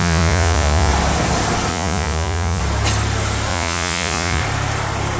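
An engine running steadily, a loud, even low hum with no change in speed.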